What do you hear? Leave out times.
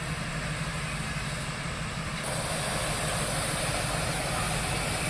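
Nilgiri Mountain Railway X-class steam locomotive running through the station with a steady low rumble and hiss.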